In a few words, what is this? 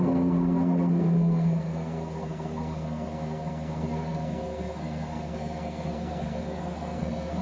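car engine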